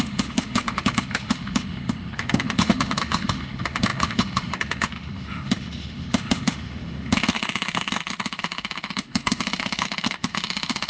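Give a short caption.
Blank-firing WWII rifles and machine guns in a mock battle: a long irregular stream of shots with dense rapid bursts. A vehicle engine runs low underneath.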